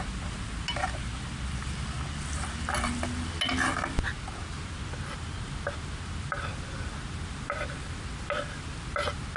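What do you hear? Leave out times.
Sparse, irregular clicks and taps of a spoon against a small metal pot while stirring food over a wood fire.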